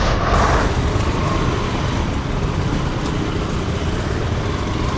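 Motorcycle riding through heavy city traffic, heard from on the bike: a steady mix of its engine, road noise and the surrounding cars and motorbikes.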